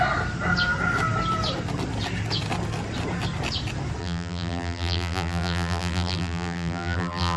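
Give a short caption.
Chickens clucking and a rooster crowing.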